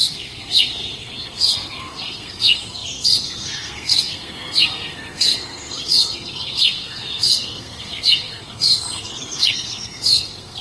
Hálkova, Česká Lípa - Ptáci / Birds
Česká Lípa city, housing estate Slovanka, morning birds singing from window of my home. Tascam DR-05x with build-in microphones, cutting in Audacity.
Severovýchod, Česká republika